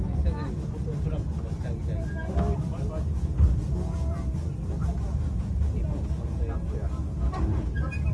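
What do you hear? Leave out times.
Ride behind a small steam locomotive: a steady low rumble of wheels running on the rails with scattered short wheel squeals.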